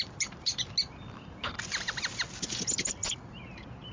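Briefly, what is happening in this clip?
A run of different animal calls, one short clip after another.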